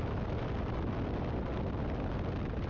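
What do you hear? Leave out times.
Steady wind rush on the microphone of a motorcycle-mounted camera at road speed, with the motorcycle's engine and tyre noise underneath.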